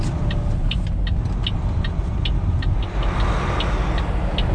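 A semi-truck's engine running at low speed, heard from inside the cab, with a turn-signal flasher ticking about two and a half times a second. A rushing noise comes in about three seconds in.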